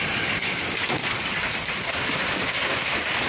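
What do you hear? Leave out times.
Quarter-size hailstones falling steadily: a dense, continuous patter of countless small hits.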